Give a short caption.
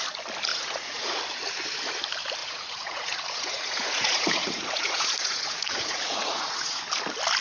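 Small waves lapping and washing on a sandy shoreline, a steady splashy hiss with scattered little splashes.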